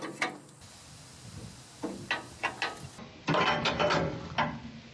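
Steel loader latch pin on a John Deere 955 front-end loader being pushed in, lifted and pulled out of its pocket: a few sharp metal clicks at the start, more a couple of seconds in, then a busier run of clanks and rattles past the middle.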